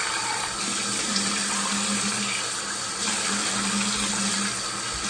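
Bathroom sink faucet running warm water steadily while hands splash it onto the face to rinse off cleanser, with a steady low hum underneath.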